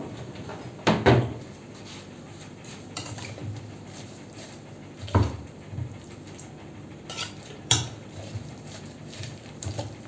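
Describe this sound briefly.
A fork clinking and scraping against a glass bowl while salad greens in yogurt are tossed.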